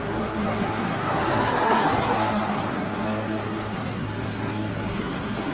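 Steady low hum and rushing road noise heard from inside a parked car; the rush swells and fades about two seconds in, like a vehicle going past.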